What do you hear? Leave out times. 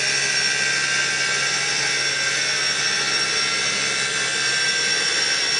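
Automatic wood copy lathe running: the spindle motor's steady whine with the rasp of the knife shaving a spinning wooden chisel-handle blank.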